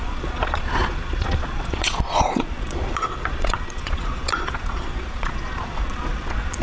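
Close-miked eating sounds from a thick, stringy starch jelly: slurping and wet mouth smacks with a scatter of sharp clicks and taps, over a steady low hum. The longest slurp comes about two seconds in.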